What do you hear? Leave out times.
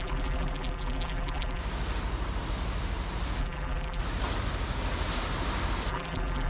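Caribbean Sea waves washing in steadily, with a couple of louder surges. Wind buffets the microphone as a steady low rumble underneath.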